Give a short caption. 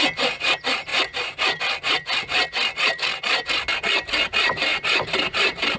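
Agawam Boreal 21 folding bow saw cutting through a dry driftwood log in steady back-and-forth strokes. Two bouts of sawing.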